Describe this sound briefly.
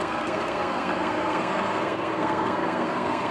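Sur-Ron X electric dirt bike riding along at speed: a steady electric-motor whine over tyre and wind rush.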